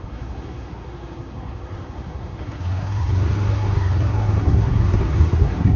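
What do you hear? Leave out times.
Vehicle engine running at low speed.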